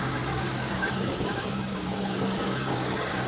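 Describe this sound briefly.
Engine running steadily.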